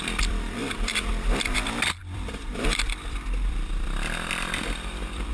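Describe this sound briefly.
KTM 300 XC-W two-stroke dirt bike engine revving up and down as the throttle is worked along a twisty trail, with sharp knocks and clatter now and then from the bike hitting roots and ruts.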